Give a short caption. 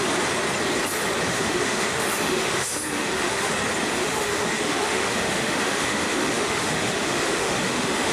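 Grain hopper wagons of a long freight train rolling past on the rails, with a steady high-pitched wheel squeal over the rumble.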